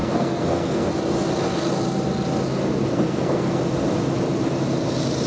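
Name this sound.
freight train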